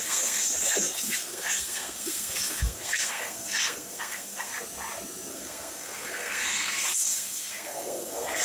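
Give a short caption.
Phs Airstream Vitesse electric hand dryer blowing, a loud, hissing rush of air that swells and dips unevenly as hands move in and out of the airflow.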